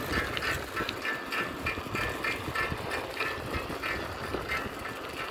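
Bicycle squeaking in a regular rhythm, about two to three squeaks half a second in step with pedalling, over a low rumble of wind on the microphone and tyres on the road.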